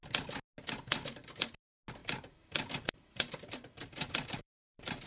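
Typewriter keys clacking in quick runs of strikes, in about four bursts broken by short dead-silent gaps, typing out a title.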